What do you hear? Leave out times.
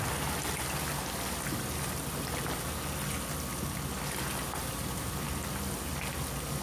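Used frying oil with blended lemon pulp bubbling and frying at a boil in a large pan: a steady hiss with scattered crackles and pops.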